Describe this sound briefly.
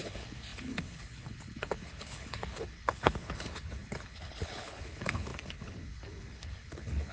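American bison feeding at a metal trough and moving about: scattered knocks and hoof steps over a low rumble.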